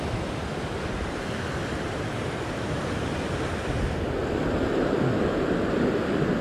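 Ocean surf washing over a coastal rock ledge, a steady rushing wash that grows louder in the second half as a bigger set of waves comes in.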